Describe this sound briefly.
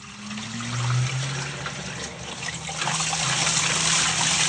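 LG Turbodrum top-loading washer in its rinse.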